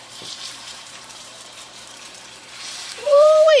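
Chicken broth poured into a hot electric skillet of pork chops: a faint hiss of liquid in the pan. A little past three seconds in, a woman's voice exclaims loudly over it.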